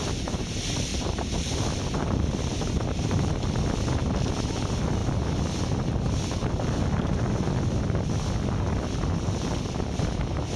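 Strong wind buffeting the microphone, a steady low rumble, over choppy water rushing and splashing around a fast-moving sailboat, the hiss of the spray swelling and fading every second or so.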